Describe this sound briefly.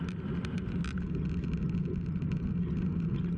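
Steady wind and road rumble on a bike-mounted GoPro while riding a road bike.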